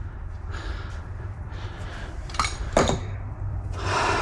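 Metal workshop parts being handled as a crankshaft is moved aside on the bench: two sharp metallic clinks about two and a half and three seconds in, over a steady low hum.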